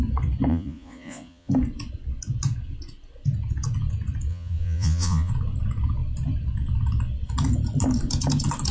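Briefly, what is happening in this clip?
Typing on a computer keyboard: quick runs of key clicks with short pauses between them, over a steady low hum.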